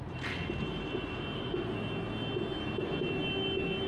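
Marker pen writing on a whiteboard, with a thin squeak, over a steady low background rumble.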